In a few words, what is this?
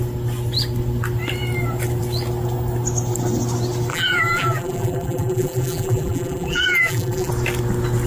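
cat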